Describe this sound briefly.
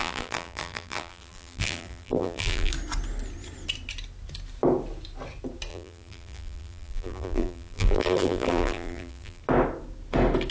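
Serrated edge of a plastic card scraped back and forth across a wooden board in repeated rasping strokes.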